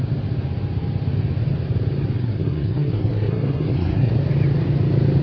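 Steady low hum of a motor vehicle's engine running, growing gradually louder.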